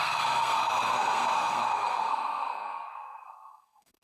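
A man's long, slow exhale through the mouth, a breathy sigh that fades out gradually over nearly four seconds. It is the controlled release of breath in a breathing exercise.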